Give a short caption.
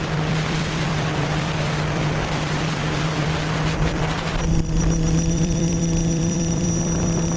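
Electric motor and propellers of an FPV quadcopter running in flight, recorded by its onboard camera: a steady hum with a little pitch movement, mixed with wind rushing over the microphone.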